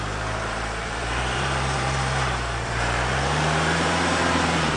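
Kubota compact tractor's diesel engine running and pulling as the throttle is opened, its pitch and loudness climbing in two steps, about a second in and again near three seconds, while it turns on the held right brake with the front wheels sliding on the turf.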